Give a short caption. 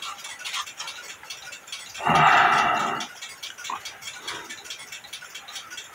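A clock ticking faintly and steadily.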